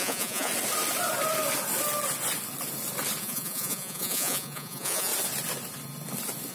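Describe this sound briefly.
Dry banana leaves and stalks being torn and pulled by hand.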